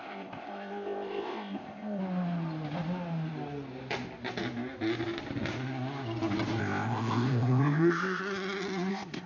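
Rally car engine taking a hairpin: the revs fall as it brakes and changes down, several sharp cracks come around the middle, and the engine note rises again near the end as the car accelerates out of the bend, getting louder as it nears.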